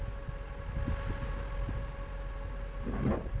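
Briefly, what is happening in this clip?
John Deere 750L dozer's diesel engine idling steadily, with a steady whine over a low rumble.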